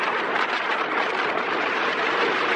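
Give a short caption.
Strong wind rushing steadily over the pier, a loud even roar of noise.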